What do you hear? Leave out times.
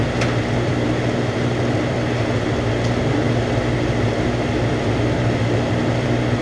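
Metal lathe running with a steady hum, its spindle turning a Delrin bushing while a hand deburring tool takes the burr off the edge, with a few faint ticks.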